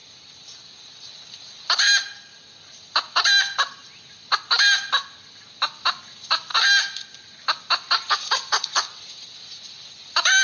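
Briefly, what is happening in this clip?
Hen cackling over and over: quick runs of sharp clucks.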